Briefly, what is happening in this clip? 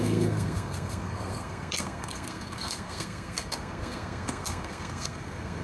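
Black sesame seeds shaken from a metal shaker, landing on a plate of food with a handful of light, scattered ticks over a steady faint hiss.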